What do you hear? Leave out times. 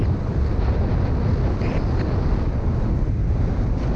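Wind from a fast downhill ski run buffeting the camera microphone, a heavy steady rumble.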